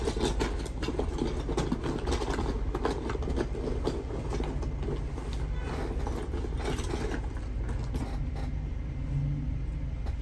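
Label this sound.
screwdriver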